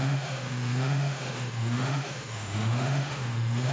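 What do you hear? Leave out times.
Diesel semi-truck tractor revving hard again and again during a burnout, its engine note rising and falling over and over. A high wavering whine rides over the revs for much of the time.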